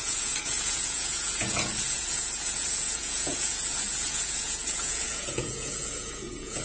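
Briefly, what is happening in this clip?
Meat and tomato-pepper sauce sizzling as they fry in a pot, with a spatula scraping and knocking against the pot while the meat is added and stirred.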